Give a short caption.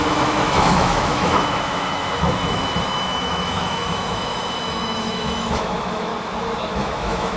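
Tram running, heard from inside the passenger car.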